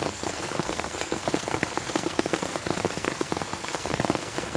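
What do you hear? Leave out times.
Heavy rain pouring steadily on forest leaves and tents, a dense patter of drops with a few slightly heavier spells.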